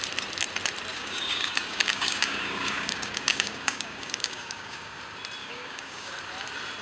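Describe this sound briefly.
Busy roadside ambience of indistinct voices and passing traffic, with crackling and popping from corn cobs roasting over a charcoal brazier.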